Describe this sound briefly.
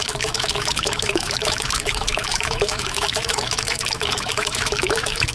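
Running water splashing and trickling over rocks in a hillside stream.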